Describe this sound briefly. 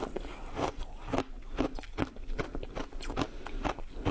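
Close-miked crunching and chewing of ice chunks coated in matcha powder.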